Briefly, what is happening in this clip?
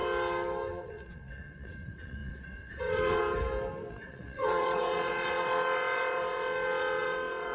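CN freight locomotive's air horn.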